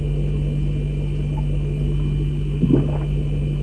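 A man drinking beer from a glass, almost silent over a steady low hum, with one soft short sound about three seconds in.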